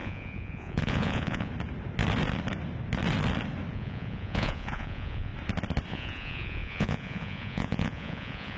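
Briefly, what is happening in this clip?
Aerial firework shells bursting in quick succession, sharp bangs mixed with crackling, with two short falling whistles.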